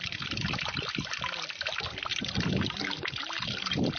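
A thin stream of water pouring into a full basin, splashing and trickling on the water's surface, with a couple of louder splashes near the end.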